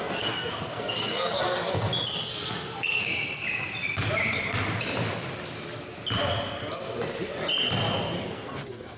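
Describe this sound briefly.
Basketballs bouncing on a hardwood gym floor and sneakers squeaking in short, sliding chirps during play, with voices calling out in the echoing hall.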